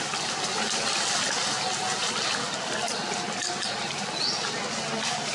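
Steady outdoor background hiss, with a few short, sharp clicks about half a second in and again between two and a half and three and a half seconds in.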